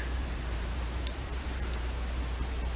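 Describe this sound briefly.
A few faint, scattered computer mouse clicks over steady microphone hiss and a low hum.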